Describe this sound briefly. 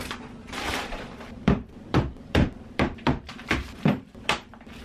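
Packing tape on a cardboard box being slit and torn open with a blade, a rough scratchy noise with a few knocks.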